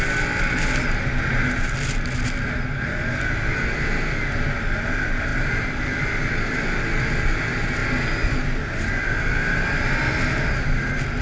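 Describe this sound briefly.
ATV engine running at speed, its pitch rising and falling with the throttle, over a steady rushing noise.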